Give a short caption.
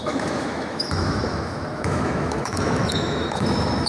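Basketballs bouncing on an indoor court in irregular thuds, with several long, high, steady squeaks and voices echoing in the hall.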